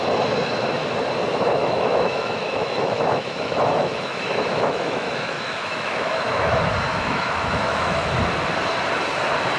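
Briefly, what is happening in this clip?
Korean Air Boeing 747-8's four GEnx turbofans on approach: a steady high whine over a rushing jet noise.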